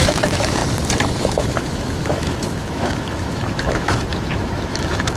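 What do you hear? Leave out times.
Close-up sipping of iced cola through a straw from a plastic cup.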